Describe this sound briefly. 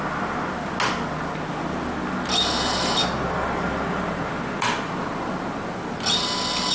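Balloon-catheter heat-set machine running through its cycle.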